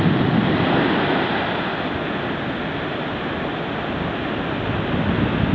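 Ocean surf breaking and washing up onto a sandy beach, a steady hiss of foam, with wind buffeting the microphone. The wash eases in the middle and builds again near the end.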